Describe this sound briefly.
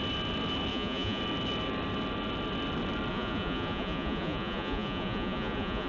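Inside the cabin of a CRJ-200 regional jet: its rear-mounted General Electric CF34 turbofans spool up to takeoff thrust.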